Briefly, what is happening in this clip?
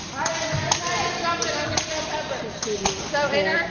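A long jump rope slapping the wooden gym floor over and over as it is turned, in sharp, irregular smacks.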